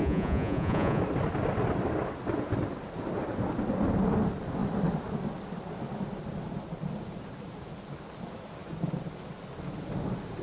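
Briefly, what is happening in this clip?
Thunderstorm: rolling thunder over a steady hiss of rain.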